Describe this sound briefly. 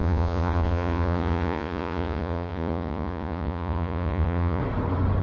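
Road traffic: cars passing, a steady wash of engine and tyre noise.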